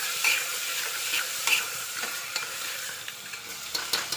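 A metal ladle stirs taro pieces frying in masala in a pressure cooker, scraping and clinking against the pot every half second or so. A steady sizzle runs underneath.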